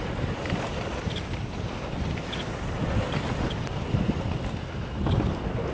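Wind buffeting the microphone over a steady low rumble of a mountain bike rolling down a dirt trail, with a few faint clicks and rattles.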